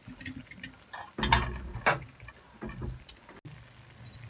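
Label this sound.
cookware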